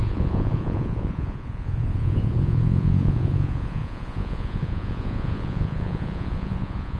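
Street traffic noise with a motor vehicle's engine running close by. It is loudest about two to three seconds in, then eases off.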